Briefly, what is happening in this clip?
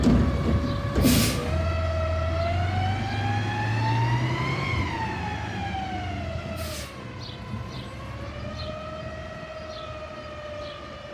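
Natural-gas garbage truck running its engine and hydraulics.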